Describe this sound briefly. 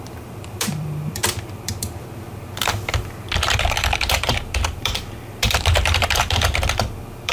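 Typing on a computer keyboard.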